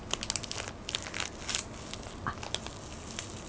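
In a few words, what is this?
snack wrapper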